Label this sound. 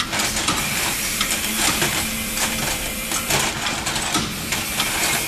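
mechanical clatter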